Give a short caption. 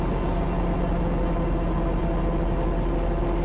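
Loud, steady dark ambient drone.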